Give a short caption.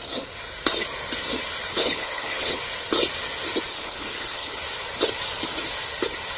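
Onion-tomato masala sizzling in an iron kadai over a wood fire.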